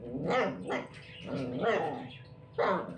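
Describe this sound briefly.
Puppy barking in play at its ball.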